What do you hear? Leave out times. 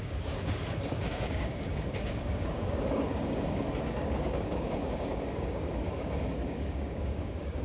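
Norfolk Southern manifest freight train's cars rolling past on the rails.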